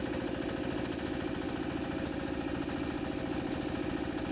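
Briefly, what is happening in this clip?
Crawley 75 small horticultural tractor's engine running steadily as it pulls a plough through the ground, with a fast, even firing beat.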